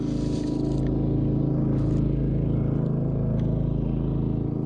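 An engine running steadily at a constant speed, with a few light knocks and rustles.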